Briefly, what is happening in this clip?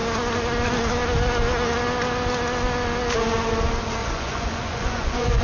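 Large leafcutter bee (Megachile willughbiella) buzzing in flight as it hovers at its nest hole in a wooden log, a steady low hum.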